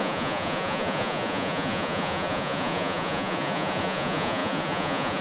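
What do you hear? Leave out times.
Steady rush of water.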